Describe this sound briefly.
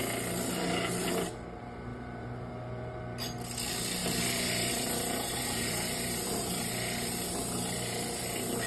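Bench disc sander motor running with a steady hum while a metal bracket is ground against the abrasive disc in two passes to knock off burrs.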